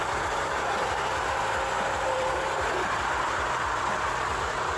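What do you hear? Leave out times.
Remote-controlled model dump truck driving, its small electric motor and gears running with a steady noise.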